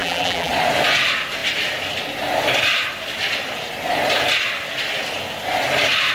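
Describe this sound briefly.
Peanuts tumbling and sliding around the inside of a rotating stainless-steel spiral-type mixing drum as they are coated with ladled liquid flavoring.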